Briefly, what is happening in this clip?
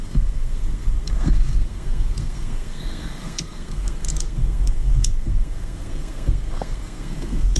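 Small sharp metal clicks and scrapes of pliers working an old piston ring off an outboard piston, over low handling bumps.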